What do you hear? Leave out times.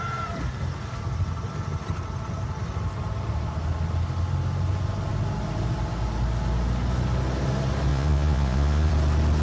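Light propeller aeroplane's engine and propeller heard from inside the cockpit at low power during the landing rollout, with rumble from the runway and airflow.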